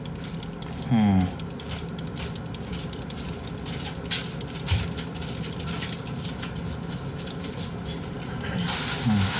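Rapid computer mouse clicking, about nine clicks a second, stopping about six and a half seconds in. A short hummed voice is heard about half a second in.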